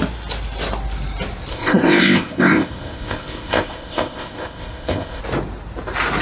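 Scattered knocks and clinks of work on a tractor engine during a water pump replacement, with one louder clatter about one and a half seconds in and a sharp knock about three and a half seconds in.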